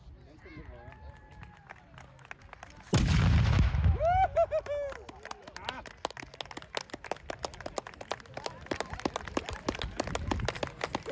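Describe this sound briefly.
Two small black-powder reenactment cannons firing a salute.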